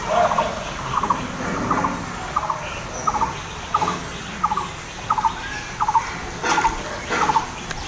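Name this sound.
animal call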